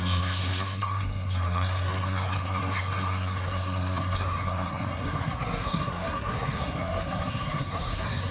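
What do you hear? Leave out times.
Heavy diesel earthmoving machinery running steadily, a deep engine drone with a steady higher whine over it.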